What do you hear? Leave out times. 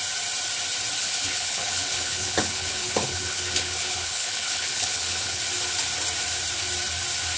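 Meat frying in oil in a pot on a gas stove: a steady sizzling hiss, with a few light knocks of utensils or containers scattered through.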